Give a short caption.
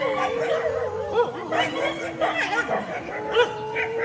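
Several dogs fighting, with a continual run of overlapping high yelps and whines and some barks.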